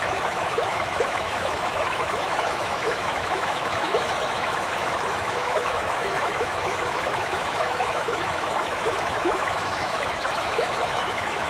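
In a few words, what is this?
stream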